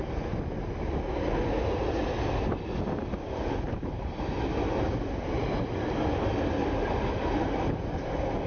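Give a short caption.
A freight train's empty gypsum container wagons rolling past close by: a steady rumble with the clickety-clack of wheels over the rails.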